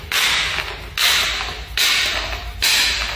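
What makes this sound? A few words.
plastic bottle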